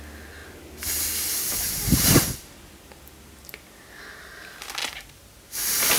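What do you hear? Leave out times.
A person blowing hard at a small candle flame.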